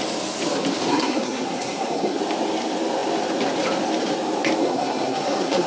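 Stir-frying in a large iron wok over a high gas flame: a steady noise of burner and sizzling food, with the metal ladle scraping and clanking against the wok now and then, the sharpest clank about four and a half seconds in.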